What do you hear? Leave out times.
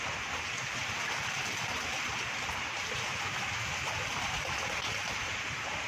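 Steady rain falling on water.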